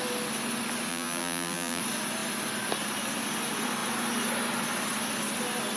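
Steady outdoor background: a constant low hum under an even hiss, with a thin high-pitched drone on top.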